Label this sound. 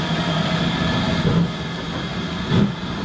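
steam train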